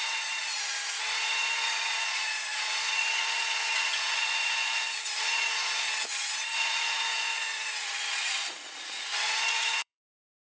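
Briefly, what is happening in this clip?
Bandsaw blade cutting through a wooden block: a steady whine over a rasping hiss, its pitch wavering slightly as the wood is fed.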